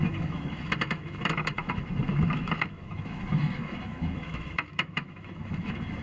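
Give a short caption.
Jeep Wrangler JK crawling slowly over boulders, heard from under the vehicle: a low engine rumble with scattered sharp clicks and knocks, a few of them in quick clusters.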